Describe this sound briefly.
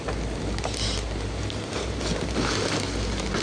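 Wood fire, freshly lit with dry banana trash and sticks, crackling with irregular sharp snaps.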